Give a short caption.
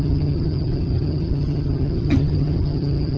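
Steady low rumble of a passenger train running along the track, heard from inside the carriage.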